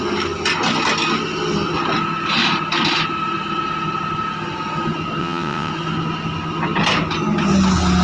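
Doosan DX140 wheeled excavator running and digging, its engine and hydraulics giving a steady hum with a whine over it, while the steel bucket clanks and scrapes in the trench several times. Near the end the engine note steps up as it takes the load of the dig.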